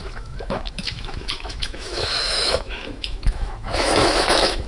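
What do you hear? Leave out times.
Close-miked eating of wide chili-oil noodles.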